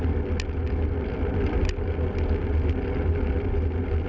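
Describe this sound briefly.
Single-speed cyclocross bike ridden over rough ground at race pace: a steady low rumble of wind buffeting the microphone and tyres rolling, with scattered sharp clicks and rattles from the bike.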